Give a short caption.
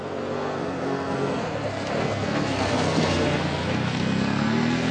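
ATV engines revving hard in about five surges, each climbing and falling in pitch, as quad bikes pull away over rough ground.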